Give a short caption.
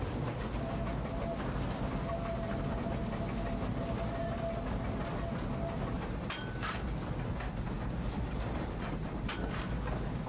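Cab of a narrow-gauge steam locomotive on the move: a loud, steady rumble and hiss.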